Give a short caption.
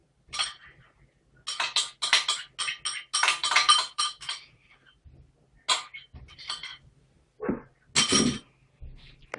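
A fork and ceramic bowls clinking and scraping together as sauce is tipped and scraped from one small bowl into a larger one.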